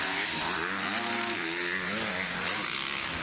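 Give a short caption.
Motocross bikes racing, their engines revving hard with the pitch repeatedly rising and falling as the riders roll off and open the throttle through the corners.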